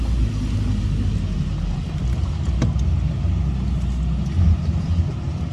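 Car engine and tyres rumbling low, heard from inside the cabin while driving through a parking garage, with a light click about two and a half seconds in.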